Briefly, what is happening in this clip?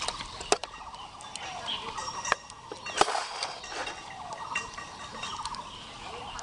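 Metal utensils clicking and clinking against steel pots and a bowl as cooked rice is scooped out.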